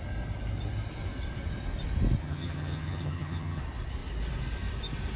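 Engine of a parked 2003 Chevrolet cutaway shuttle bus idling, a steady low rumble, with a thump about two seconds in.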